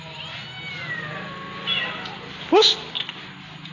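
Stray kittens meowing. Faint, drawn-out mews fall in pitch through the first two seconds, then one loud, short meow rises in pitch close to the microphone near three seconds in.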